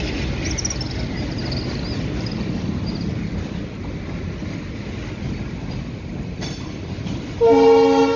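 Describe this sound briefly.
An ALCO diesel freight locomotive's engine chugging as it pulls away, growing louder as it passes, with the freight wagons' wheels clicking over the rail joints.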